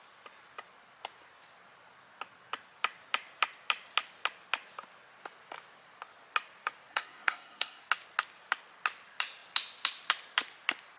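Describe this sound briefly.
Small hatchet chopping a sycamore carving blank on a wooden chopping block to rough out its shape. A few scattered knocks.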